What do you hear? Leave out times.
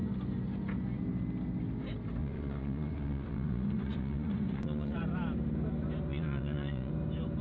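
A vehicle's engine running steadily with road noise, heard from inside the moving vehicle.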